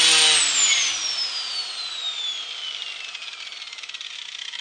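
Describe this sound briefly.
Angle grinder with a knotted wire wheel scouring rust off the steel radiator frame.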